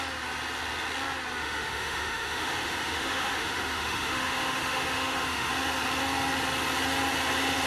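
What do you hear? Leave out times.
John Deere tractor's diesel engine running steadily under load while pulling a disc harrow through dry soil, gradually growing louder.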